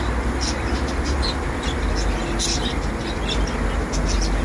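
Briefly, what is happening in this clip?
Many honeybees buzzing as they fly in and out at a hive entrance: a dense, steady hum with short high chirps scattered throughout.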